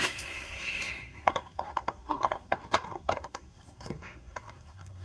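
Plastic chainsaw cover handled against a chainsaw's plastic housing: a short scrape or rustle at first, then a run of light clicks and taps as the parts knock together.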